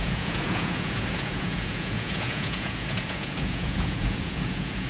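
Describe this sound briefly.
Heavy rain on a car's roof and windscreen, heard from inside the cabin as a steady hiss over the low, steady rumble of the car driving.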